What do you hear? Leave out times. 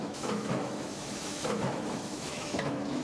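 Factory machinery running with a steady hum.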